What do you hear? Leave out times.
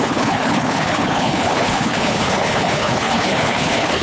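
Navy helicopter lifting off and climbing away, its rotor chop and turbine noise loud and steady.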